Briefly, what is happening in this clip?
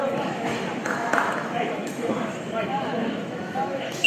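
Indistinct voices and calls echoing in a large gym, with occasional thuds of wrestlers hitting the mat and a few short high-pitched squeaks.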